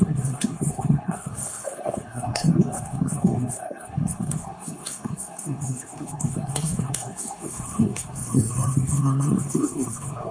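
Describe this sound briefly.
A hand scraping and pressing soft kneaded chhena (fresh cheese curd) together in a metal plate: irregular soft rubbing and pressing sounds, with a few sharp clicks against the plate.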